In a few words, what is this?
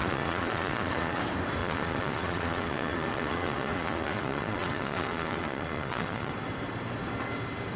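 jet airliner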